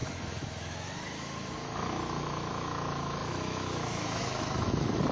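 An engine running steadily, getting louder over the last second or so.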